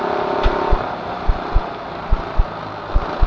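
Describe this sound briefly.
Trophy kart engine running under way, heard as a muffled drone through the driver's helmet microphone.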